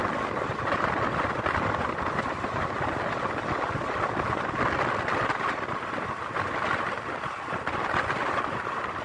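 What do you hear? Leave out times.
Indian Railways passenger coach running at speed, heard from its open doorway: steady noise of wheels on the rails mixed with rushing wind.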